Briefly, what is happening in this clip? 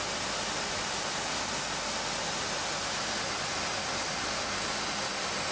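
Industrial wide-belt sanding machine running with a loud steady rushing noise and a faint thin whine, as poplar wood strips are fed through on its conveyor.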